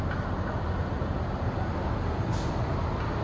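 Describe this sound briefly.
Heavy street traffic with semi trucks running close by.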